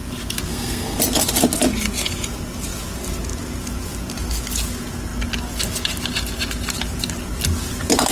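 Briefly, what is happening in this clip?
Small plastic clicks and taps from a computer mouse's shell and internal parts being handled and screwed back together with a small screwdriver. A few sharper clacks are scattered through, over a low steady hum.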